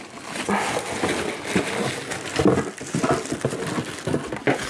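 Plastic packaging bag crinkling as an item wrapped in it is handled and lifted out of a cardboard box, with scattered small knocks.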